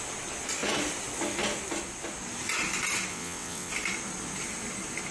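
Metal slotted spoon clinking and knocking against steel cookware: a run of about seven short, sharp clinks, the two loudest near the middle.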